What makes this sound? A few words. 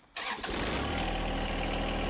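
tractor engine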